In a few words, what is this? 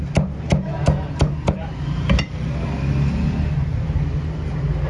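knife chopping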